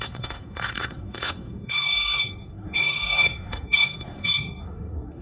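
Velcro strap of a wheelchair seatbelt alarm ripped open in three quick tears, then the belt's alarm unit beeping: two longer high beeps about a second apart, followed by a few shorter ones.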